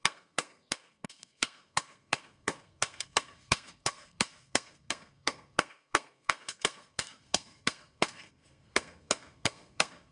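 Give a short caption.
Hand hammer striking a steel knife blade cut from a tractor disc on a small steel post anvil.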